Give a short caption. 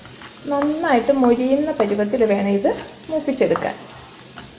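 Chopped garlic and ginger sizzling in hot oil in a nonstick kadai, stirred with a spatula.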